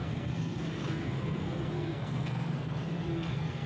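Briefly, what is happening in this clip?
Steady low rumble of nearby road traffic and engines, with a few light clicks scattered through it.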